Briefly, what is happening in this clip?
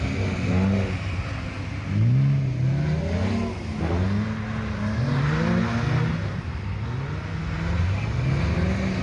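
Car engines revving hard over and over, in quick rising rev sweeps, as cars drift and spin donuts on wet pavement.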